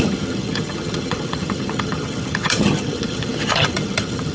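A few faint clicks and handling sounds from a Minolta Talker 35mm compact film camera being fingered on a tabletop. The sharpest click comes a little under four seconds in, as the shutter button is pressed.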